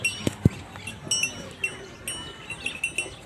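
Small metal bells tinkling in short, irregular rings throughout, with two sharp clicks close together about half a second in.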